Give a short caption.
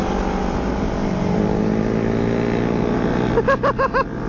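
Yamaha R25 parallel-twin engine and exhaust under way. Its pitch climbs and drops several times as the bike accelerates and changes gear, over a low rumble of wind and road.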